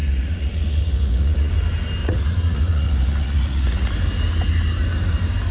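Steady low outdoor rumble with one sharp click about two seconds in.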